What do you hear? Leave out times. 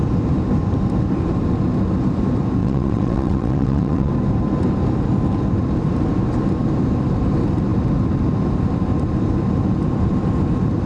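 Airbus A330 cabin noise on approach to landing: the steady rumble of the jet engines and rushing air, heard from a window seat beside the engine, with a faint steady whine above it.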